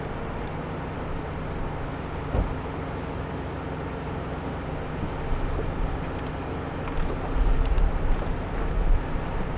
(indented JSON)
{
  "title": "neoscenes: Lobos overlook parking lot",
  "date": "2011-08-24 10:15:00",
  "latitude": "37.49",
  "longitude": "-106.80",
  "altitude": "3581",
  "timezone": "America/Denver"
}